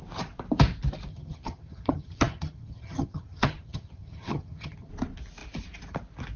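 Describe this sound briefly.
Reading cards being shuffled by hand.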